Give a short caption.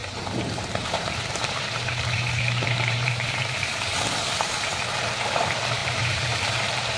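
Fish pieces frying in hot oil in a steel kadai.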